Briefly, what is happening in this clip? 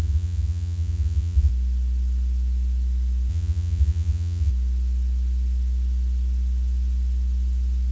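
A steady low electrical hum on the audio feed, holding at one level throughout, with no other sound.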